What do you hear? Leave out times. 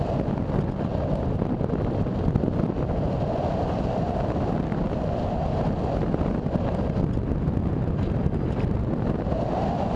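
Airflow rushing over the microphone of a camera riding aboard a radio-controlled sailplane in flight: a steady roar of wind.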